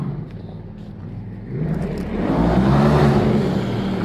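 Stripped-down Polaris RZR Turbo side-by-side driving toward the listener, its engine running steadily and growing louder from about two seconds in, loudest a little past halfway.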